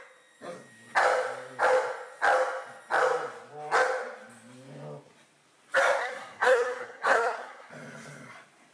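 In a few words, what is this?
dog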